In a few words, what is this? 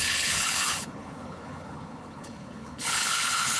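aerosol spray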